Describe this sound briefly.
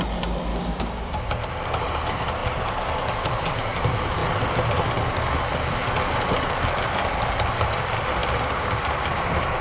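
Model electric trains running on a layout's track: a low motor hum with the rattle and clicking of wheels over the rails.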